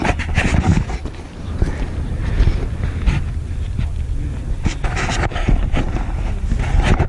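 A hiker's heavy breathing, in irregular puffs, while climbing a steep dirt trail, over a steady low rumble of wind on the microphone.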